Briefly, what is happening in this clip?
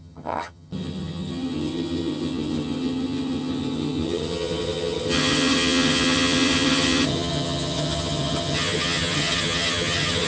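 A quick run of sharp clicks.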